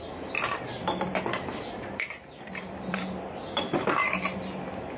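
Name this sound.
spoon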